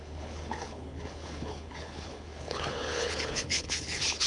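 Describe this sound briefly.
Fingers rubbing fine sawdust into wet glue along the corner joints of a dovetailed wooden box, so that the sawdust and glue fill the joint lines.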